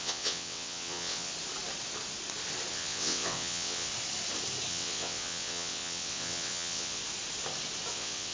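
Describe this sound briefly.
Squid tentacles sizzling on an electric tabletop grill plate.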